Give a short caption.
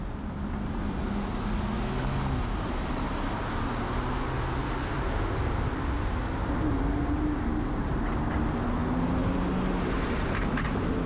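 Motor traffic on a wet road, heard from a moving bicycle.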